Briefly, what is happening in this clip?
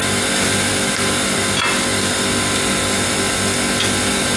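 Steady low electrical hum, with a few faint light clicks and taps from hands handling food and utensils at the counter.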